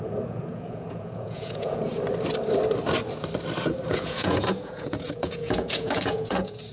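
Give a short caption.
Low steady rumble of an airplane passing overhead.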